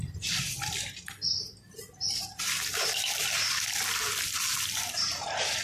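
Handfuls of wet, gritty red dirt and crushed clay-pot pieces squeezed and dropped back into a basin of muddy water, splashing and trickling. There is a short splash about half a second in and a longer run of splashing from about two and a half seconds in, as the dirt streams out of the hands.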